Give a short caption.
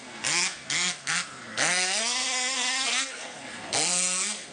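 Several 1/5-scale RC off-road racing cars' small two-stroke petrol engines revving up and down, overlapping, their pitch rising and falling over and over as they race around the track.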